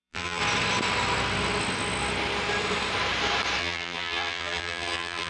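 Steady outdoor background noise, an even hiss with a low hum beneath, that cuts in about a third of a second in and grows a little louder about two-thirds of the way through.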